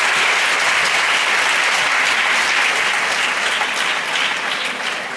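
Audience applauding, a dense clapping that fades in the second half and thins out into scattered separate claps near the end.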